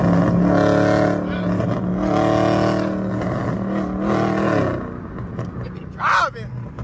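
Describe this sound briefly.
Dodge Scat Pack's 6.4-litre 392 HEMI V8 running steadily at highway cruise, heard from inside the cabin.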